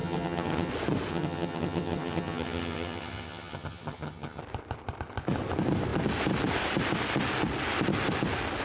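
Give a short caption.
A 1088-shot Shanzao fireworks cake firing continuously: a dense run of launch thumps and bursts with crackling stars. There are two stretches of fast, evenly spaced shots, and a thick crackle in the later part.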